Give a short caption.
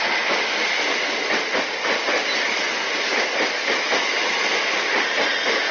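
Greater Anglia Class 379 electric multiple unit running past at close range: a steady rumble of the passing coaches with irregular sharp clicks of wheels over rail joints.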